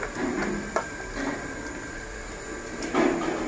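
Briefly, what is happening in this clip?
Hands squishing and rubbing a wet marinade into a raw whole chicken in a stainless steel basin.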